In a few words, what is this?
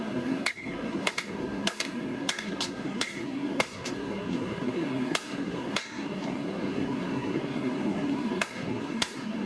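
hammer on anvil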